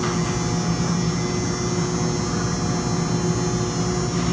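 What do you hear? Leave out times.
A steady mechanical hum with a few faint clicks and knocks.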